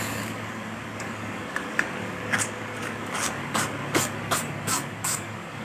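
A spinning fishing reel being handled: a run of light, evenly spaced clicks, about two or three a second, starting about two and a half seconds in, over a steady low fan hum.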